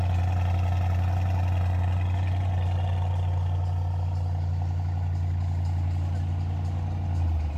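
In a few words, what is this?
car engine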